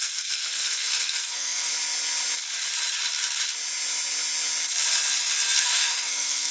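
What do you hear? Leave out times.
A power tool runs under load with a steady motor whine and a gritty, rasping hiss, in stretches with short pauses.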